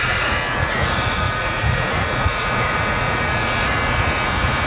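Small handheld electric hair clippers buzzing steadily while shaving a man's head down to stubble.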